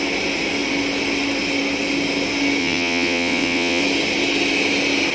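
Steady whirring drone of a running machine, with a low hum under it that stops about five seconds in.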